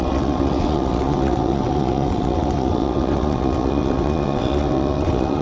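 Steady cabin noise of an Airbus A320-family jetliner climbing after takeoff: jet engines at climb power and rushing airflow, heard from a window seat, with a few faint steady whining tones over the noise.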